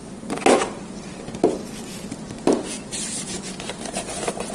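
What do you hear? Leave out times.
Fingertips and nails tapping and scratching on a wooden art-kit case.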